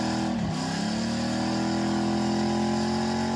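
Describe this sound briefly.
Camaro's engine revving hard and held at high revs during a burnout, the rear tire spinning.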